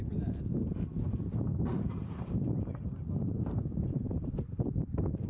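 Indistinct voices and knocking footsteps on a utility trailer's deck as men push a car down it, over a low rumble of wind on the microphone. A brief hiss comes about one and a half seconds in.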